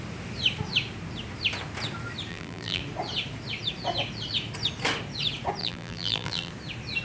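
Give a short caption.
Birds peeping continuously.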